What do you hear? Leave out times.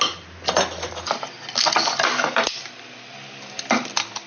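Workbench handling noises: scattered knocks, clicks and rubbing as a wooden bar, a steel tape measure and a marker are handled and set down.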